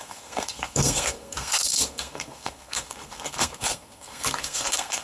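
Soft rustling and crinkling of a paper-wrapped package being handled, with scattered small clicks and taps and a brief louder rustle about two seconds in.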